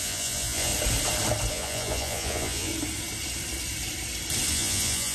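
Kitchen faucet running, filling a metal saucepan with water at a stainless steel sink. The flow gets a little louder near the end.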